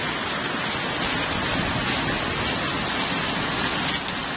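Heavy rain falling steadily: a dense, even hiss of downpour.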